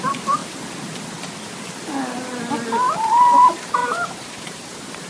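Hens clucking softly a few times, then one hen giving a longer drawn-out call about halfway through, the loudest sound.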